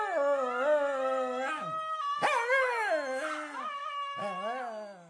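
Jack Russell Terrier howling along to a recording of its own howl, in long howls whose pitch wavers up and down, broken off a few times, then cutting off suddenly near the end.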